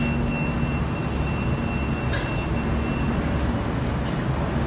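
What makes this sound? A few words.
hum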